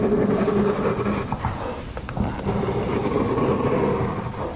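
A glue brush scraping along the wooden edges of a speaker cabinet panel, with a few light knocks, over a steady hum.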